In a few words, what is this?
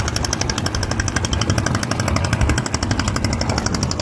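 engine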